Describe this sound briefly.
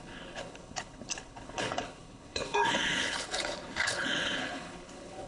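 Shredded cabbage being tamped down hard in a glass jar.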